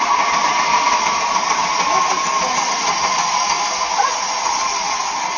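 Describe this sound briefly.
Large vertical band saw running steadily as it rips a log lengthwise into planks: a constant whine with a hiss of the blade through the wood.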